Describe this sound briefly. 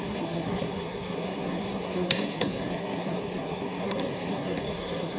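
Light metal clicks and clinks, a handful scattered through, as bolts are fitted into the steel frame and seat tracks of a power seat, over a steady background hum.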